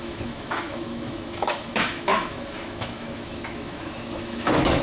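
Kitchen handling noises: a few short, sharp knocks and clicks, about four in the first half and a louder pair near the end, the kind made by dishes, drawers or cupboard doors being moved, over a faint steady hum.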